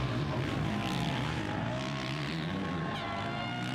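Four-stroke motocross bike engine revving up and down as the rider powers through a dirt corner.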